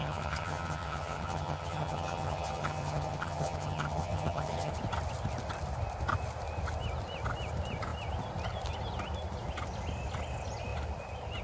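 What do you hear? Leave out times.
Hoofbeats of a horse cantering on grass turf, soft irregular thuds at a distance.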